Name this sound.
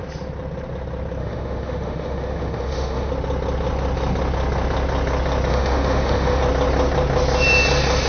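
truck engine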